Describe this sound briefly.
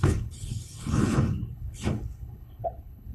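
Cooking oil going onto a hot stone grill.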